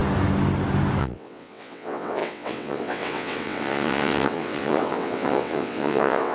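A steady engine hum from the stopped train cuts off abruptly about a second in. It gives way to the rumble and clatter of the moving passenger train's wheels on the rails, heard through an open coach window as the train crosses a level crossing.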